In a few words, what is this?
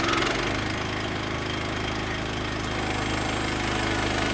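sawmill engine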